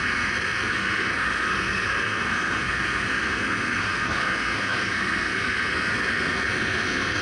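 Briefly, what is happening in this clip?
Rheem rooftop gas unit's inducer draft motor running steadily, a constant airy rush with no change in level, as the unit stands ready for an ignition attempt.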